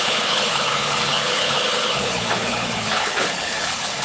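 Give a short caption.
Hitachi EX120 hydraulic excavator's diesel engine working under load while digging and swinging mud, its pitch rising and falling again and again as the hydraulics are worked.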